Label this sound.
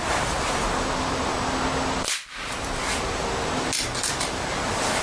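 air rifle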